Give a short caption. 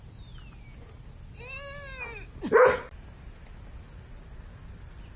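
A dog gives a short pitched cry that rises and falls.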